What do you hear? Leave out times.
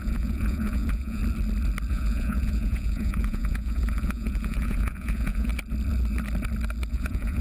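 Loud, steady rumble of wind buffeting an action camera's microphone, mixed with the rattle of a mountain bike riding fast over a rocky dirt singletrack.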